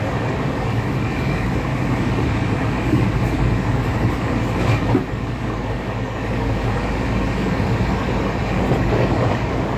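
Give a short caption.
Running noise inside a moving Rajdhani Express coach: a steady rumble and hum with a few sharp clicks and knocks from the wheels and fittings.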